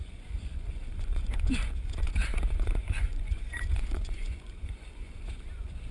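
Wind and movement rumble on a head-mounted camera's microphone as hands grab and swing along metal monkey bars, with a few sharp knocks, the loudest about one and a half seconds in.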